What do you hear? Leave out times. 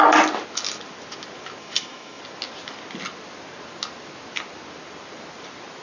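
Small kit parts and wires handled by hand over a tabletop: scattered light clicks and ticks.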